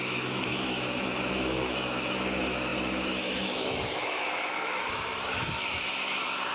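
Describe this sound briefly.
Electric garden shredder chewing up branches fed into its hopper, its motor pitch dipping and recovering under the load.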